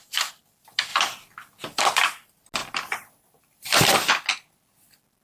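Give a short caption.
Crumpled kraft paper bag rustling and crinkling in irregular short bursts as a kitten moves about inside it.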